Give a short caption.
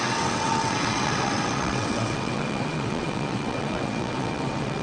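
Electric train running along the station track.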